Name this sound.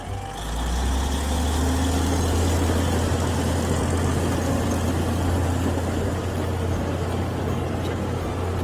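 engine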